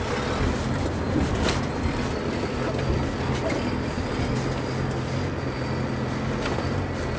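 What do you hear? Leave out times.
Off-road vehicle's engine running steadily under load as it is driven hard over rough terrain.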